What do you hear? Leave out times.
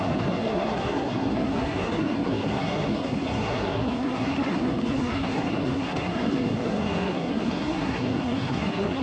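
Freight trains passing close by on the line.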